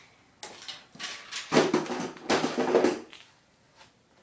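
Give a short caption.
Metal clanging and banging as a desktop computer tower's sheet-metal case is struck: a few scattered knocks.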